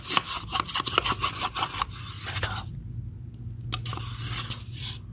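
Metal spoon stirring quickly in a small plastic cup, mixing a liquid with fast scraping strokes, about five a second. The strokes stop about two seconds in, leaving only a few faint clicks.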